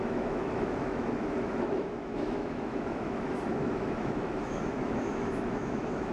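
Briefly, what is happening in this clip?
Rusich 81-740/741 metro train running through a tunnel, heard from inside the car.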